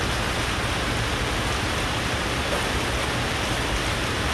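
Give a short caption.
Steady rain falling, an even continuous hiss.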